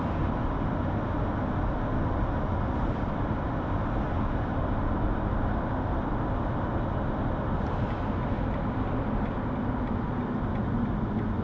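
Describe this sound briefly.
Ferrari SF90's twin-turbo V8 with a Novitec sport exhaust, heard from inside the cabin, holding a steady note.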